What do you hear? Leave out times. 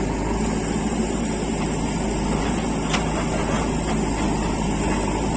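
JCB 3DX backhoe loader's diesel engine running steadily while the backhoe arm digs, with a few short sharp knocks scattered through.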